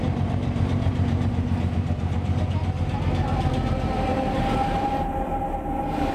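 ČD class 742 diesel locomotive with its ČKD six-cylinder engine running loud as it passes close, a dense low rumble. From about three and a half seconds in, a steady high whine rises over the engine sound.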